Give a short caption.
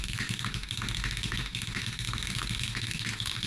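Steady fast typing on a TGR Jane v2 CE mechanical keyboard: lubed, diamond-polished Cherry MX Black linear switches in an aluminium plate on an O-ring mount, with GMK keycaps. The keystrokes run together with a few brief pauses.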